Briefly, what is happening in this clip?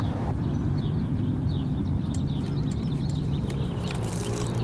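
White domestic duck quacking.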